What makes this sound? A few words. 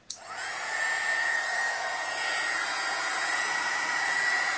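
heat gun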